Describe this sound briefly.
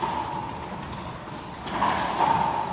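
Racquetball rally.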